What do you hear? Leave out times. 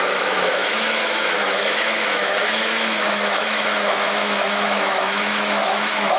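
Countertop blender running steadily, mixing a cornmeal cake batter while milk is poured in through the lid.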